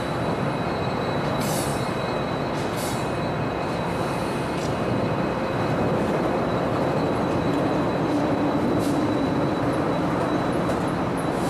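EMD SD70MAC diesel-electric locomotive running in a rail yard. Its 16-cylinder two-stroke EMD 710 engine makes a loud, steady rumble, with a steadier low note for a moment about eight and a half seconds in.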